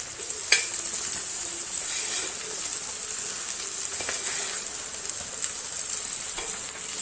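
Onion-tomato masala sizzling faintly in oil in a pan on low heat as gram flour is spooned in over it. A few light clicks are heard, about half a second in and again past the middle.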